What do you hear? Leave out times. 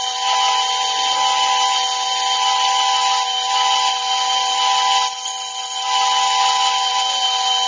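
A power tool running steadily with a hiss and a whine.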